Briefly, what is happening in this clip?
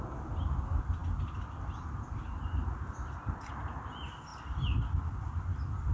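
Scattered short bird chirps over a fluctuating low rumble of wind on the microphone.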